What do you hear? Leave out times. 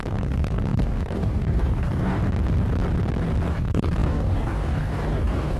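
Boeing P-8 Poseidon's twin CFM56 turbofan engines as the jet passes low overhead: a loud, steady, deep rumble of jet noise that holds even throughout.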